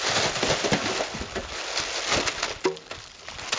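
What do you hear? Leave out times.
Dry plant material crackling, crunching and snapping in a dense, continuous run.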